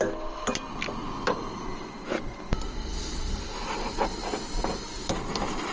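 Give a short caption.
Camp cooking gear being handled: a propane cylinder fitted to a single-burner camp stove and a cast iron skillet and pots set down on a plastic tailgate, with scattered clicks and knocks.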